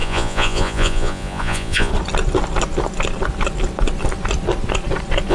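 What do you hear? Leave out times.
Close-miked chewing and biting of soy-braised chicken, with many small wet mouth clicks and smacks.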